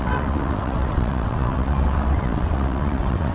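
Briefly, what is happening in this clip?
Steady road-traffic noise, a low, even rumble of vehicles.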